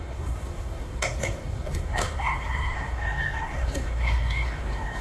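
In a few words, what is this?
rooster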